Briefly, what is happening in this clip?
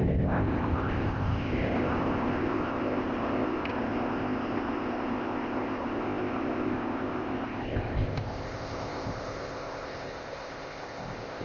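Small creek waterfall splashing over a log jam into a pool, a steady rush of falling water picked up close to the water's surface.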